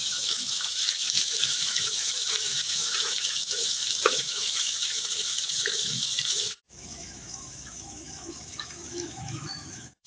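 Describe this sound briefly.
Water running steadily from a tap and splashing.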